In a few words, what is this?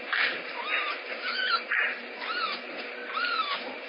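kitten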